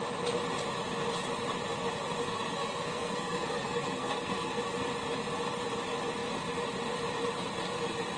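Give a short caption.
Petrol burner of an NVA Kleinküche field kitchen running steadily with a constant hum, heating the pots.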